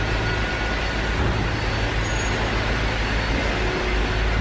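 Steady low rumble with a hiss: the background drone of an underground car park.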